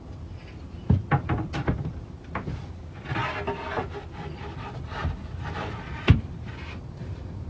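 Wooden cabinet panels being handled and fitted together: a few light knocks about half a second in, board edges scraping and rubbing against each other, then one sharp knock later on.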